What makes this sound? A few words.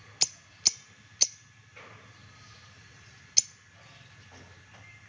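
lovebird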